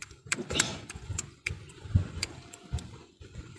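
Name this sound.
chick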